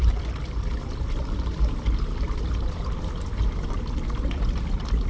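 Water running steadily with a continuous pouring sound, over a low rumble.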